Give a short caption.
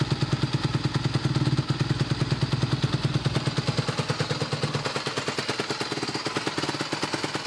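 Honda CRF150R's four-stroke single-cylinder engine idling with a rapid, even beat, freshly rebuilt and warming up after a cold start.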